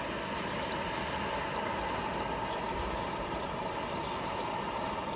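Steady hiss and low rumble of battered bass frying in a pan of oil over a gas burner, the oil just starting to steam.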